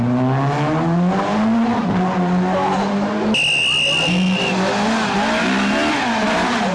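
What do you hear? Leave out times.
Rally car engines revving hard, the pitch climbing and dropping again and again through gear changes and lifts.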